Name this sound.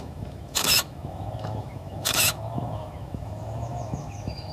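duck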